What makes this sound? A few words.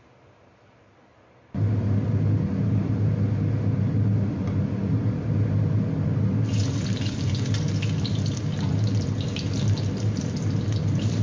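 frying garlic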